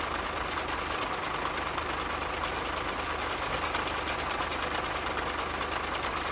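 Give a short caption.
Miniature model tractor running steadily with a fast, even mechanical chatter that keeps the same pace throughout.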